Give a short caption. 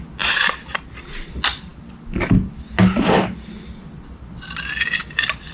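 Metal cutlery clicking and scraping against a china plate as cake is cut and scooped, in scattered sharp clinks.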